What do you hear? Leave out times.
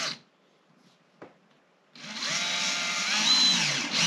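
Cordless drill/driver driving screws into a caster's mounting plate.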